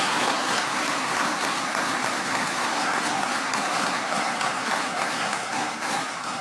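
Audience applauding, a dense patter of many hands clapping that thins out and dies down near the end.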